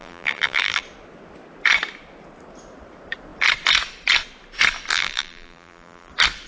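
A dozen or so sharp, irregular clicks and taps, bunched about half a second in and again from three and a half to five and a half seconds in.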